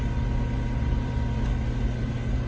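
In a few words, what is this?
floppy disk drive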